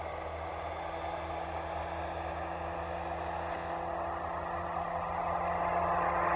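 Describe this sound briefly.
Beechcraft C90A King Air's twin PT6A turboprop engines at takeoff power during the takeoff roll: a steady propeller drone with several held tones, growing louder as the aircraft comes closer.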